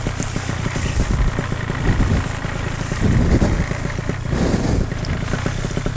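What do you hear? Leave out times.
Paramotor engine running as the wing is pulled up overhead for launch, with wind buffeting the microphone.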